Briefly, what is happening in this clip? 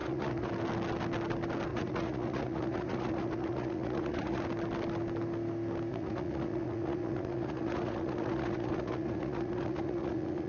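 Boat engine running with a steady, unchanging hum.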